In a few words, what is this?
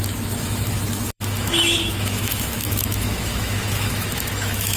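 gas stove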